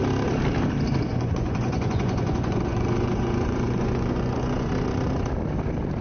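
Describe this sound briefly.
Old motorcycle with a sidecar, its engine running throughout.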